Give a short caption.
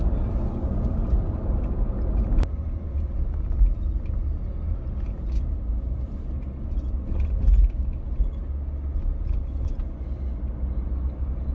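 A car driving along the road, heard from inside the cabin: a steady low engine and road rumble, with a few short thumps from the road surface.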